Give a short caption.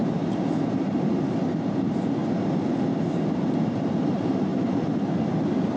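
Steady cabin noise of a jet airliner in flight: the engines and rushing air make an even, dense low rumble that does not change.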